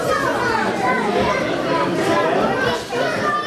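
Spectators, many of them children, shouting and talking over one another in a continuous crowd chatter.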